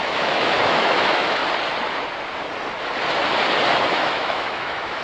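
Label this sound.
waves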